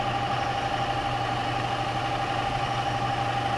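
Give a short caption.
Bridgeport EZ Trak DX II CNC vertical mill's spindle head running steadily at a turned-down speed: a steady whine over a low hum. The head runs quiet and sounds good.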